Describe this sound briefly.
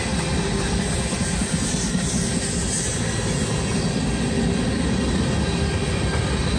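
A freight train of tank cars rolls past at speed: a steady rumble and clatter of steel wheels on the rails. A faint steady whine runs over it.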